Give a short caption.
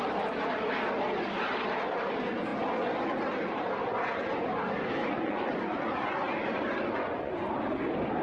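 Aermacchi MB-339 jet trainer's Rolls-Royce Viper turbojet running as the aircraft flies past overhead.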